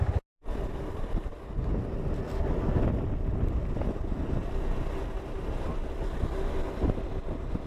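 Motorcycle engine running with even low pulses. After a sudden cut under half a second in, it gives way to a steady riding rumble of engine and road noise with some wind on the microphone.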